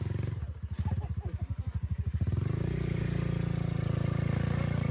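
Small ATV engine running with a regular pulsing exhaust beat; about halfway through the throttle is opened and the engine gets louder and revs up as the quad pulls away.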